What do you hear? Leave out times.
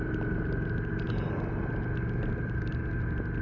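Yamaha XV400 Virago's V-twin engine running steadily while riding at a constant speed, with low wind rumble on the microphone. Short sharp ticks throughout, from raindrops hitting the handlebar-mounted camera.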